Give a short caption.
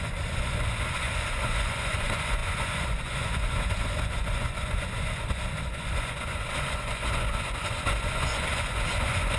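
BMW F650GS Dakar's single-cylinder engine running steadily at road speed under heavy wind rush on the camera microphone.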